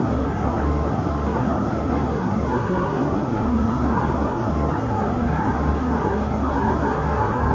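Steady low rumble and hiss of distant city background noise, with no distinct firework bangs.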